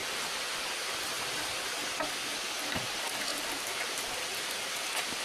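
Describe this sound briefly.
Steady rush of a waterfall.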